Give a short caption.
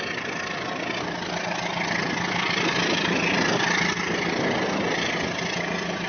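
Battery-powered Rail King toy train running along plastic track.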